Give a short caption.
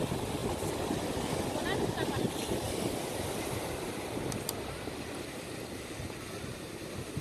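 Surf breaking on a sandy beach, a steady wash of noise with wind buffeting the microphone.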